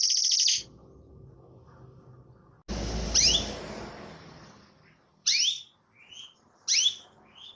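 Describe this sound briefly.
Domestic canary singing.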